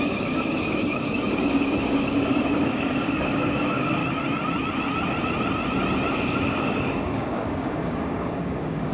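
Thameslink Class 700 electric multiple unit moving along the platform, its traction equipment giving a steady high whine over the noise of wheels on rail. The whine cuts off suddenly about seven and a half seconds in, leaving the wheel noise.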